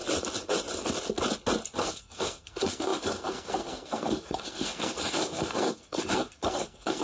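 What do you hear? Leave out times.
A leather shoe being polished by hand.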